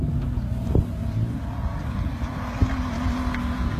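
Off-road 4x4's engine running under a heavy low rumble, with a steady engine tone in the second half and two sharp knocks, about one second and about three seconds in.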